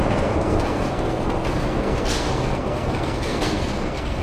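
Steady rush of outdoor noise: wind rumbling on a handheld phone's microphone, with parking-lot traffic behind it.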